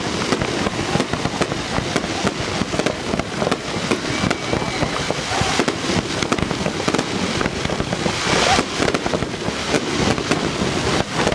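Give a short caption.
Fireworks display: aerial shells bursting in a dense, unbroken barrage, the bangs and crackle overlapping one another, with a few brief hissing rushes among them.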